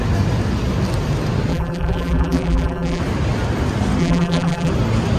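Steady city road traffic: a continuous rumble of car engines and tyres, with faint voices of passers-by.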